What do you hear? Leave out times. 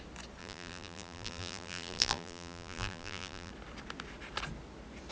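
Hands handling a leather wallet piece and pressing small metal snap-fastener parts into its holes.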